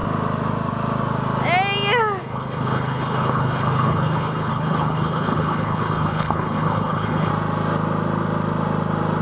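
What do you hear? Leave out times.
Unmodified riding lawn tractor with a hydrostatic transmission, its engine running steadily under load as it drives through deep mud ruts.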